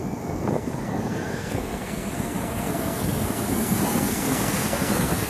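Snow tube sliding fast down a packed-snow run: a steady rush of wind on the microphone mixed with the hiss of the tube over the snow, easing off slightly near the end as the ride slows.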